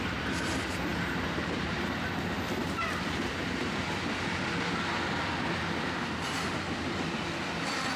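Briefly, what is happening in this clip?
Amtrak GE P42DC diesel locomotive passing close at speed.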